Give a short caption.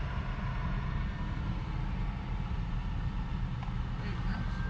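Steady hum of a pickup truck's engine heard from inside the cab, with hard rain falling on the truck.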